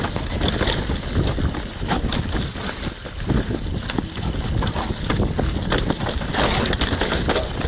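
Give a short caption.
Mountain bike descending a dirt forest trail: wind buffeting the microphone over the rumble of tyres on dirt, with frequent clattering knocks and rattles from the bike over bumps.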